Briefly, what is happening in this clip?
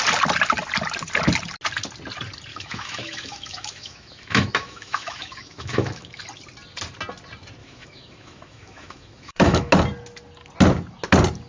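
Water splashing as cow leg pieces are washed.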